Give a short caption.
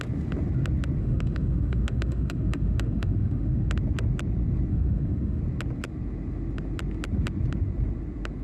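Car driving along city roads: a steady low rumble of engine and tyres, with frequent short sharp ticks over it.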